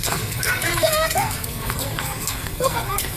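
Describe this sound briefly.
Children's voices chattering and calling at a distance, with faint squelching steps through wet paddy mud.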